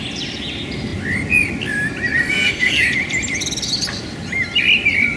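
Small birds chirping and singing: quick rising and falling calls, a busy warbling run in the middle and sharper calls near the end, over a steady low background noise.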